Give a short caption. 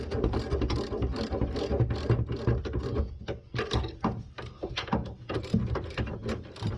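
Ratchet wrench clicking as the pedal assembly's mounting bolts are tightened.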